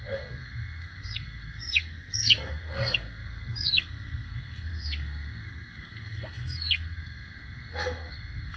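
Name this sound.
chickens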